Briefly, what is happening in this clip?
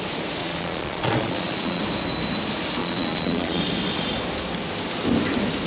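Flow-wrap packing machine running.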